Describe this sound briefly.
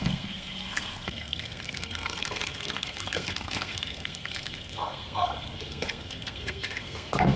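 Coconut milk trickling and dripping as freshly grated coconut is squeezed by hand and the milk strained through a mesh sieve into a steel pot.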